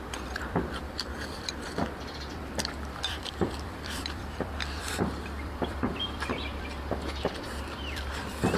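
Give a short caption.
Close-up eating sounds: chopsticks clicking against a porcelain rice bowl, with chewing of rice and chicken giblets.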